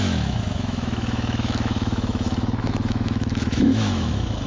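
KTM EXC enduro motorcycle engine idling steadily, with a short throttle blip at the start and another about four seconds in. A quick run of light clicks comes just before the second blip.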